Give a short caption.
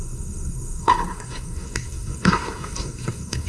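Paddles striking a plastic pickleball during a rally.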